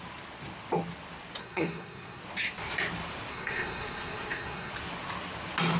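A spatula knocking and scraping against a metal wok while a stew is stirred: scattered light taps about a second apart, then a quick run of several louder knocks near the end.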